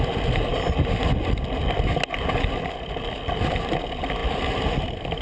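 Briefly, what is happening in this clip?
Mountain bike riding a dirt singletrack: knobby tyres rolling on dirt.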